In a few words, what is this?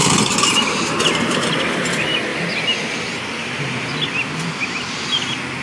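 car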